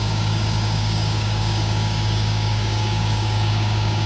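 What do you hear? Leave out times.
JCB 3DX backhoe loader's diesel engine running steadily as its backhoe digs soil and dumps it into a tractor trolley.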